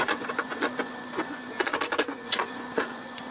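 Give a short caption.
Steel drum being worked with an oxy-acetylene cutting torch and hand tools: a hiss and scattered metal knocks.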